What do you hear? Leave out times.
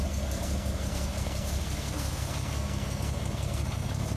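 1932 Chevrolet fire truck's six-cylinder engine idling steadily.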